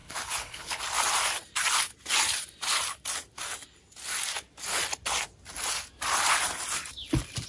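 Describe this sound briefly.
Gloved hands scraping and rustling through clay and loose earth, with sharp single knocks as short wooden logs are set in place.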